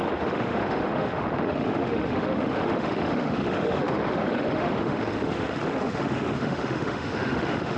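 Motorcycle engine running while riding at low road speed, mixed with steady wind noise on the handlebar-mounted microphone.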